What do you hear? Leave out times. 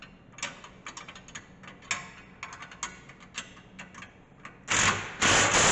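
Cordless impact driver hammering a bolt on a snow-plow mount plate, in loud rattling bursts.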